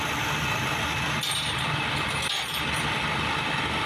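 Two light metal clinks about a second apart, as a steel hand tool knocks against parts in the open crankcase of a Loncin 200cc motorcycle engine, over a steady hiss and low hum.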